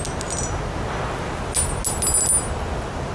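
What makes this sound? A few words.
metal clinks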